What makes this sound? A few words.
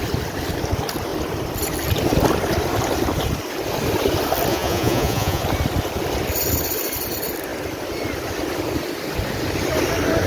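ocean waves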